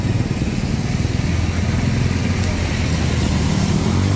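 Motorcycle engine running while riding through a flooded street, with water swishing against the wheels. The engine hum becomes steadier and stronger near the end.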